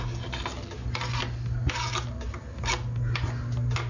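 A series of rasping scrapes as chopped greens are scraped off a wooden chopping board into a pot of soup, then a spatula stirring in the aluminium pot near the end, over a steady low hum.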